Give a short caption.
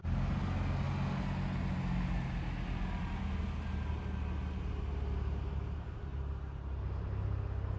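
Road tourist train's tractor unit running as it pulls its carriages past, a steady low engine rumble.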